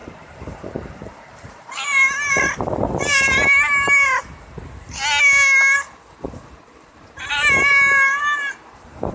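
Hungry stray cats meowing: four long meows, each about a second, starting about one and a half seconds in, with soft knocks and rustling underneath.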